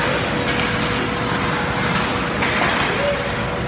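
Ice hockey rink game sound: skates on the ice and brief sharp stick clacks under faint voices, over a steady hum.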